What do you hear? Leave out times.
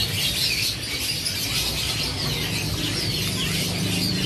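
Many small caged songbirds chirping and twittering together.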